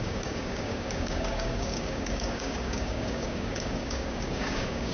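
Light, irregular ticks of a folded paper being tapped and shaken to sprinkle baking soda onto a fresh Super Bonder (superglue) seam on a plastic part, with a steady low hum behind.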